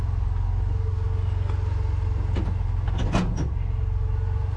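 A 1993 Ford F-150's 300 cubic-inch inline-six runs at a steady idle, heard from inside the cab. A few light knocks come around three seconds in, and a sharper clunk, the loudest sound, comes just before the end.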